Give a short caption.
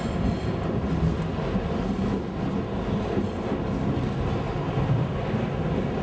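New York City subway train running, heard from inside the car: a loud, steady noise of wheels on the track.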